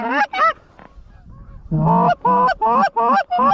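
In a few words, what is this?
goose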